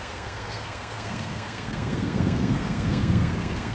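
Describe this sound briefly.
Steady rain falling.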